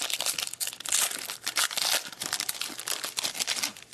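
Foil wrapper of a Prestige football trading-card pack crinkling and tearing as it is ripped open, a dense run of sharp crackles that dies down near the end.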